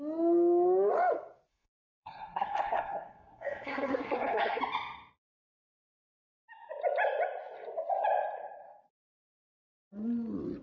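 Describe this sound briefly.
Hyena calls.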